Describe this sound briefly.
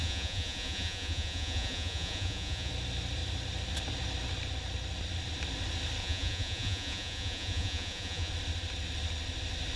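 Piper Warrior's four-cylinder Lycoming piston engine and propeller running steadily in flight, heard from inside the cockpit as a loud, even, low drone.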